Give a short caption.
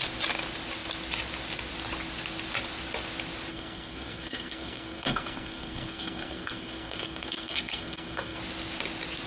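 Trading cards being handled on a table: scattered light clicks and taps as cards are flicked, squared and laid down, some in quick little clusters, over a faint steady low hum.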